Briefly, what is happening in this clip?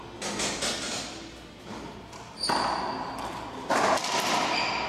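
Racquetball rally.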